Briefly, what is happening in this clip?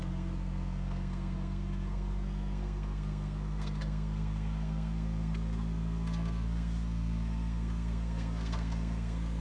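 Engine of a 10.25-inch gauge diesel-type miniature railway locomotive running steadily.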